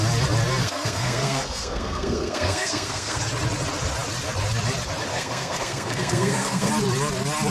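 Petrol string trimmer running, its engine speed wavering up and down as the line cuts grass, easing off briefly about two seconds in.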